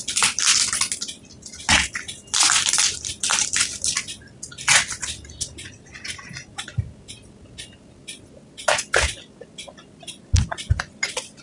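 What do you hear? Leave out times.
Crispy za'atar manoushe flatbread being bitten and chewed: irregular crunches, with a few dull knocks.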